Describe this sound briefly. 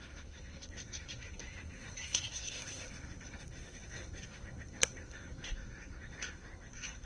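Baitcasting reel being wound during a lure retrieve: a raspy whirring that comes and goes in short bursts. Two sharp clicks.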